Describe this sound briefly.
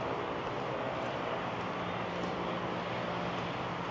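Steady traffic noise from a multi-lane expressway passing beneath: a continuous blend of car engines and tyres that holds an even level throughout.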